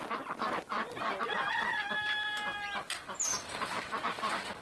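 Chickens clucking in the coop, and a rooster crowing once: a long held note from about one to three seconds in.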